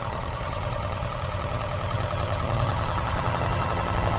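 Tractor engine running steadily, a low even engine sound that gets a little louder.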